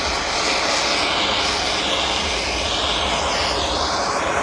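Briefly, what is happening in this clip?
Handheld gas torch on a yellow fuel cylinder, aimed at carved wood.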